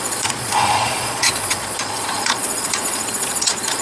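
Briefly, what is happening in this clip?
Scattered sharp metallic clicks and clinks of hand tools as a starter mounting bolt is threaded in and turned down, about ten at irregular intervals.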